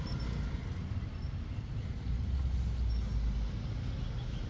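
Steady low outdoor rumble, swelling for about a second around the middle.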